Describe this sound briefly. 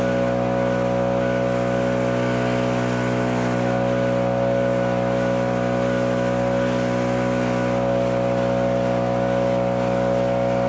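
Stihl BR 800 Magnum backpack blower's two-stroke engine running at a steady, unchanging speed while blowing wet snow.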